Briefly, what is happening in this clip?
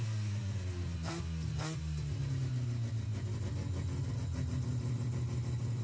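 12A full-bridgeport rotary engine on a Holley four-barrel carburettor idling steadily, blipped by hand at the throttle linkage.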